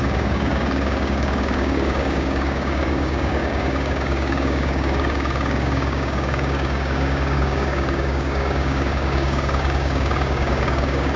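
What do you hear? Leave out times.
Helicopter with a three-bladed main rotor running steadily overhead while carrying a long line, its rotor beating at a constant low pulse over the turbine noise.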